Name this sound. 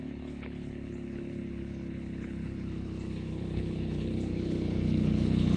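motorcycle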